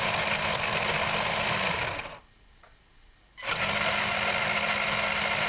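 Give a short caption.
RC model paddle steamer's electric drive and machinery running on the bench, a steady mechanical whirr over a low hum.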